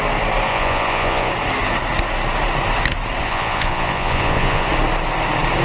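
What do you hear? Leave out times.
B-Mod dirt track race car's engine heard from inside the cockpit, running steadily with its pitch rising and falling, over rattle and road noise.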